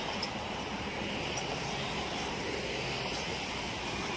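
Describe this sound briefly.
Steady road traffic noise of a convoy of SUVs driving past: engines and tyres running on the road in one continuous rush.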